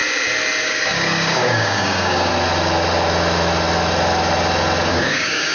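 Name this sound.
milling machine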